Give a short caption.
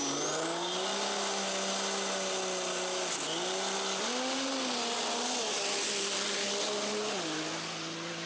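Diesel rail dragster engine held at high revs at the starting line, its pitch stepping up, dipping and recovering, while a high turbocharger whistle rises and holds.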